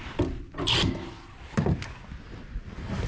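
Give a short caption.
Scattered knocks, clicks and rubbing from tools and equipment being handled, with a few sharper thunks spread through.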